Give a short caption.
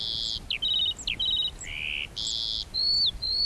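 Eurasian skylark singing: an unbroken stream of quick, high chirps.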